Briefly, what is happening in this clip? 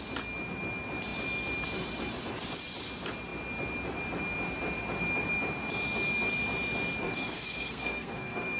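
Diaper production and stacking machinery running steadily, with a constant high whine over the mechanical clatter.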